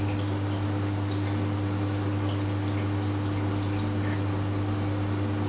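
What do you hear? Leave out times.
Steady low electrical hum from marine reef aquarium equipment, with faint scattered drips and trickling water.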